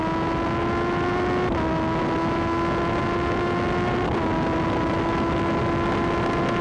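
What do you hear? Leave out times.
Honda CBR1000RR Fireblade's inline-four engine heard from on board, first cruising at a steady note.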